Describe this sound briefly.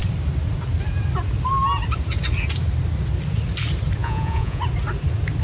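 Scattered short, high animal calls.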